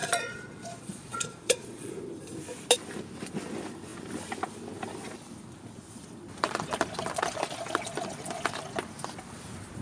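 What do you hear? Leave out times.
Stainless steel Zebra billy pot being handled: its lid and wire bail handle clink and rattle against the pot in a string of light metallic knocks, a few of them ringing briefly.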